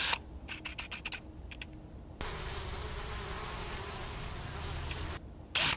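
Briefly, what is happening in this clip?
Rapid clicking and crackling in two long runs.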